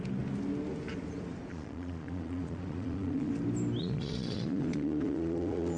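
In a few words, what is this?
car engine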